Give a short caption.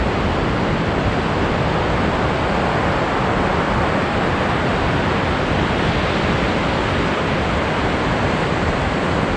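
Ocean surf breaking and washing around rocks below a sea cliff.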